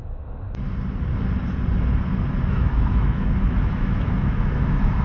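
Steady low rumble and hiss of outdoor background noise, a little louder from about half a second in, with no bark or voice inside it.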